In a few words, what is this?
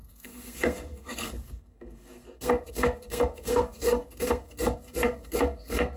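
knife chopping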